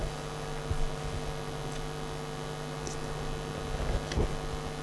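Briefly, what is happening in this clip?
Steady electrical mains hum, with a few short knocks and rustles of a paper sheet being pressed and pinned onto a board.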